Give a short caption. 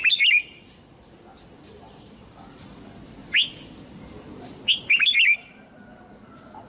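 Red-whiskered bulbul singing.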